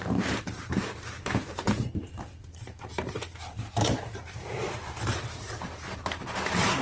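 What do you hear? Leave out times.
Cardboard box and plastic-bagged packing in a foam insert being handled: intermittent rustling and crinkling with scattered knocks.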